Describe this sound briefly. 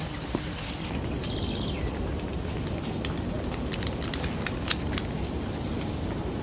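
Outdoor ambience.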